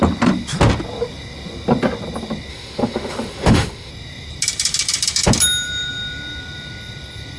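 Thumps and knocks at an open car trunk, then a quick rattling run of clicks that ends in a hard thud, like the trunk lid slamming shut. A ringing tone follows and fades away.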